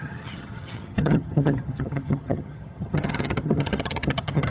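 Harken two-speed sailboat winch being cranked with a winch handle: a few knocks, then from about three seconds in its pawls click rapidly and evenly as the drum turns. The clicking is the freshly serviced pawls engaging, giving positive non-reversal.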